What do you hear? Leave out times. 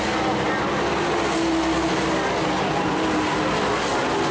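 A pack of super late model dirt-track race cars running at racing speed, their V8 engines loud and continuous, with the engine notes rising and falling as the cars go through the turns and pass by.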